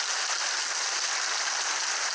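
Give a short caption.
Rain coming down steadily on tree leaves, a dense, even hiss of drops.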